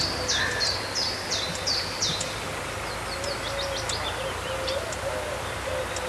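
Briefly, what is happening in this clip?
Wild birds singing.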